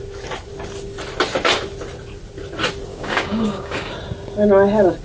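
A steady faint hum with scattered soft clicks and rustles, and a short voice-like sound, wavering in pitch, about four and a half seconds in.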